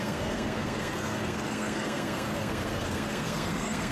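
Steady street traffic noise with a low, even engine hum.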